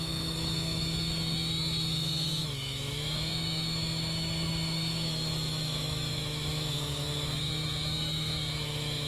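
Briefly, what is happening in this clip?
Kaideng K70C quadcopter's motors and propellers running steadily in a hover, a buzzing hum with a high whine above it whose pitch wavers slowly as the motors adjust.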